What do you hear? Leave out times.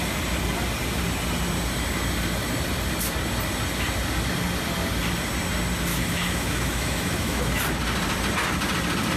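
Industrial laundry spreading-and-folding machine running with a steady low hum.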